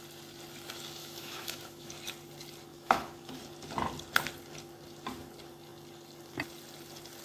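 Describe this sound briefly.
A wooden spatula stirring a thin, watery curry in a pot.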